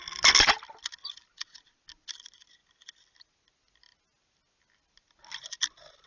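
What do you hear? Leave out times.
Underwater camera plunging into the water and sinking.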